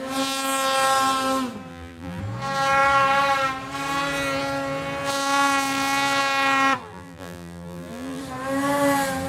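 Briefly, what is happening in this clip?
Snowmobile engine revving hard through deep powder, holding a high, steady pitch under throttle.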